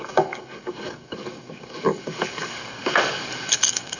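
Metal F-style bar clamps being fitted and tightened on a wooden door panel on an assembly table: light, scattered clicks and knocks as the sliding jaws and screws are worked, with a sharper knock about three seconds in and a few more clicks near the end.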